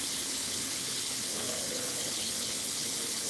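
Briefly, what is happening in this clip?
Steady sizzling hiss from rice cooking in a pot on a gas stove.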